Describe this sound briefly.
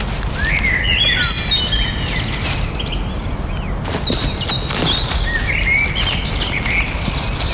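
Small birds twittering in several bursts of short chirps, with a few rustles and clicks from hands moving through heather and dry grass.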